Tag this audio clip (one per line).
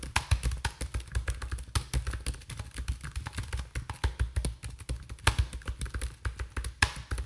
boss
business
clicking
computer
corporate
hacking
keyboard
keys
keytype
laptop
mac
office
typing
work
writing